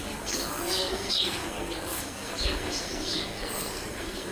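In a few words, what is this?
bird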